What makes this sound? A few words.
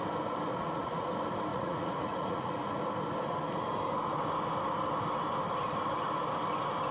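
ferry engine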